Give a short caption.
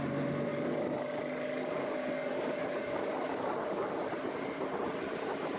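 Duck boat's motor running under way across open water, with steady wind and water rush.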